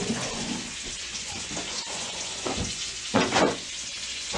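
Pork loins sizzling in butter in a frying pan: a steady, hissing fry.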